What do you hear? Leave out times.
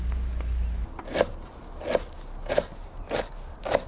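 Sturgeon chunks on skewers sizzling over hot charcoal, with scattered crackles and a low steady rumble.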